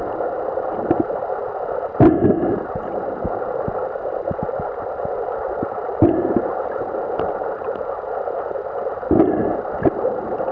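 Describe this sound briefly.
Muffled underwater sound of lake water, as picked up by a camera under the surface.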